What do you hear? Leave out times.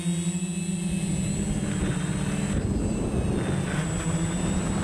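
Multirotor drone's electric motors and propellers running close to the microphone: a loud, steady hum with a high whine above it. The pitch wobbles up and down as the drone manoeuvres.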